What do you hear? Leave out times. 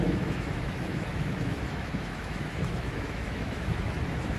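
Heavy rain falling steadily on a thatched roof, with rolls of thunder rumbling in and out several times.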